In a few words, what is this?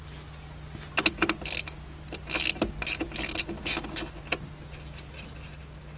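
air box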